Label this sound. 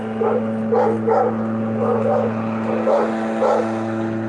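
lawn mower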